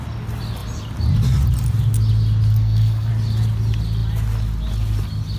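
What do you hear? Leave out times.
Two puppies, a beagle and a basset hound, wrestling on grass: scuffling, rustling and small clicks of paws, bodies and harness gear.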